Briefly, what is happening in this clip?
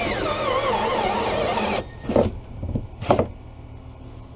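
Cordless drill with a step bit boring a hole through a plastic console panel. The motor's whine wavers as the trigger is worked.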